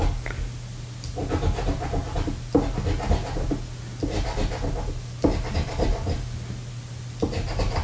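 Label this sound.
scratch-off ticket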